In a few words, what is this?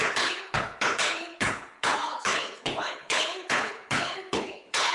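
tap shoes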